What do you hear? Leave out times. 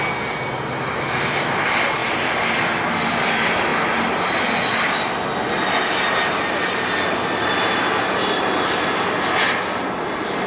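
Boeing 767-300's two General Electric CF6-80C2 turbofans running as the airliner rolls on the runway.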